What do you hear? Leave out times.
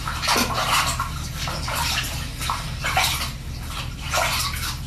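Water splashing and sloshing in a plastic basin as a hand scoops and rubs it over a chicken's soaked feathers, rinsing her in a bath. The splashes come irregularly over a steady low hum.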